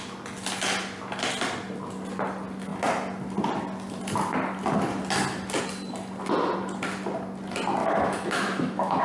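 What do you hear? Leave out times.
German Shepherds gnawing on a hard chew, a steady irregular run of sharp clicks and cracks of teeth working on it.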